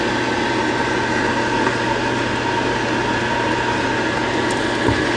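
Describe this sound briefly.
Steady mechanical hum and hiss with a few constant tones.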